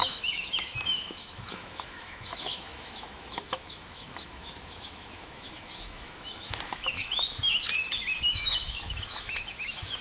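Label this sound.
bird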